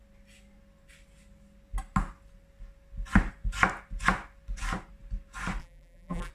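Chef's knife slicing through tomatoes and knocking on a cutting board: a couple of strikes about one and a half seconds in, then a steady run of six more about every half second.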